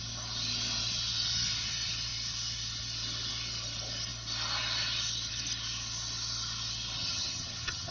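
A machine's engine running steadily with a low hum under a broad, even hiss.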